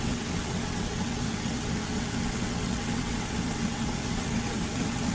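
Tabletop vacuum chamber sealer's vacuum pump running with a steady hum and hiss while it pulls the air out of the closed chamber, shrinking the bag tight around its contents.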